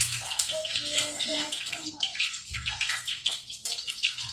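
Hot oil sizzling and crackling in a frying pan on a gas stove as food fries, with a continuous hiss and many quick irregular pops.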